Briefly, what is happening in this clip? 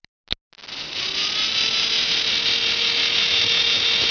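Small 10 rpm geared motor of a homemade electric telescope focuser running on 4.5 V, turning the focuser knob through a rubber wheel with a steady whine.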